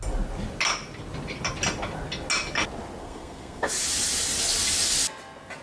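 Kitchen sink washing-up: a few clinks of dishes and utensils, then a tap runs for about a second and a half and is turned off suddenly.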